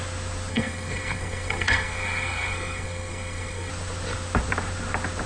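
Tarot cards being shuffled by hand: a few scattered soft clicks and taps of the cards, the sharpest about one and a half seconds in.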